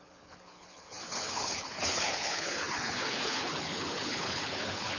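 A heavy truck passing by on the road: a rushing noise that swells up about a second in and stays loud.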